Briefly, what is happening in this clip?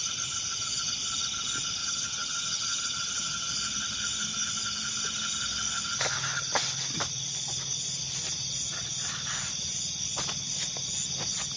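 Night chorus of crickets and other insects: several steady, pulsing trills at different pitches.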